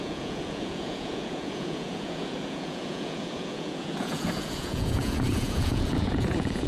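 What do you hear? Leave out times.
Steady rush of water pouring over a dam spillway.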